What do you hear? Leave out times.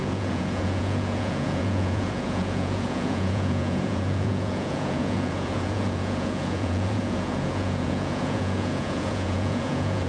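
Engine of a bateau-mouche river tour boat running steadily under way, a constant low drone with a steady hum, over the rushing wash of its wake.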